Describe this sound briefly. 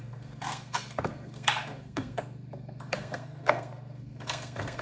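Irregular knocks and clunks as a retractable air hose reel is handled on its wall bracket.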